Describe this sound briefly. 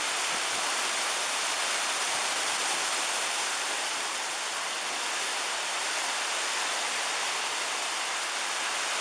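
Surf breaking and churning over the rocks of a small rocky cove below, a steady rushing noise with only slight swells.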